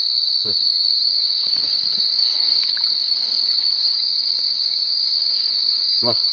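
Crickets chirring in one steady, unbroken high-pitched drone, with two brief low calls about half a second in and near the end.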